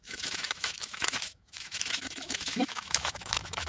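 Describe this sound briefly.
Scissors cutting a paper sewing pattern, with the sheets of pattern paper rustling and crinkling as they are handled and turned.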